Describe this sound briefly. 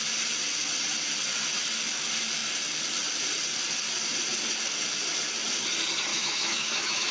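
Abrasive water jet cutter's high-pressure jet giving a steady high hiss as it cuts through 20 mm Corten steel plate.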